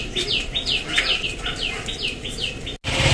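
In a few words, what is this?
bird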